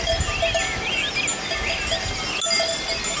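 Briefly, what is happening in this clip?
Grazing cattle with a bell clinking on and off, birds chirping, and many short crackling ticks.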